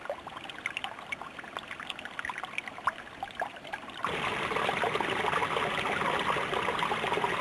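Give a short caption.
Small mountain stream trickling and splashing over rocks in a steady stream of water sound.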